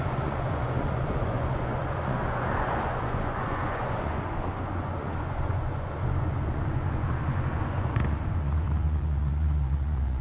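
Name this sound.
car engine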